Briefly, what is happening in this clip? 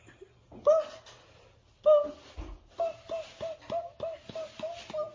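Small dog whining in short high yips.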